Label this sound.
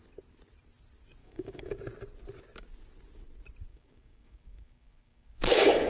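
rifle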